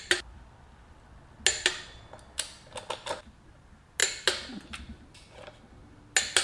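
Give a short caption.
Click-type torque wrench on a motorcycle's rear brake-disc bolts.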